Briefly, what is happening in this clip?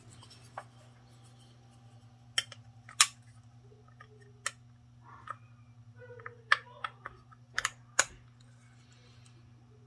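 Scattered light clicks and taps of a G10 composite grip panel being handled and pressed onto a steel Beretta-style pistol frame for a test fit.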